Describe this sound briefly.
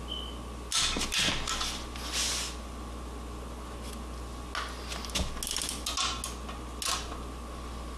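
Ratchet and socket clicking and clinking as bolts on an aluminium engine bedplate are tightened with a torque wrench, in short irregular clusters of sharp clicks.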